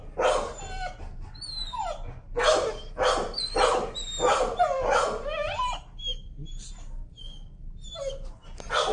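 A dog screaming and yelping in protest, a quick run of high-pitched cries with falling pitch, one or two a second. They thin out past the middle and pick up again near the end. It is the distress of a timid dog afraid of leash pressure as the leash and collar are handled.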